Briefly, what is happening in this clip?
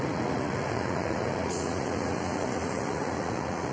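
Hitachi diesel-electric locomotive running close by, a loud steady engine rumble.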